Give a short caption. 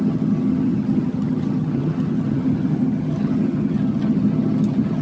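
Steady low cabin drone of a Boeing 777-300ER in flight, engine and airflow noise heard from a window seat, with a faint steady tone above it.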